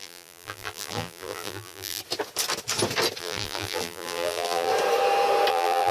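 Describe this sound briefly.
Small metal parts and hand tools clicking and knocking on a workbench as welding cable leads and clamps are fitted together.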